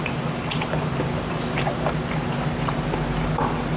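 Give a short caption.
A person chewing and biting food close to a clip-on microphone, with scattered small clicks from chopsticks and dishes over a steady low hum.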